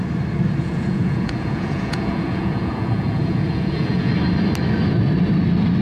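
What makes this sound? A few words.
jet engine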